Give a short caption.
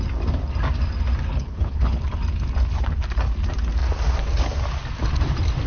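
Wind buffeting the camera microphone.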